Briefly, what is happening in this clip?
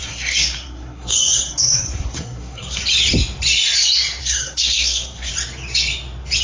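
Lovebirds (Agapornis) chattering nonstop in rapid, shrill, high-pitched squawks and chirps, over a steady low hum.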